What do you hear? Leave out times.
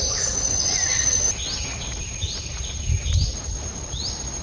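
Outdoor insect and bird ambience: a steady high insect whine with many short rising chirps, and a few low thumps.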